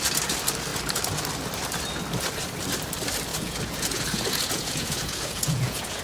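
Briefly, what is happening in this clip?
Small wild birds chirping in short high phrases.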